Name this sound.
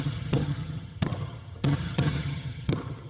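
basketball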